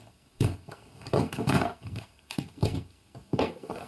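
Lego pieces handled on a wooden tabletop: a series of separate plastic clicks and knocks as parts are pulled off and rubber tyres are set down.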